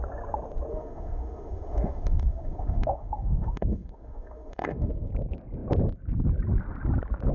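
Muffled underwater sound picked up by an action camera held under shallow sea water: a low rumble and churn of moving water with scattered sharp clicks and knocks. The higher sounds are cut off.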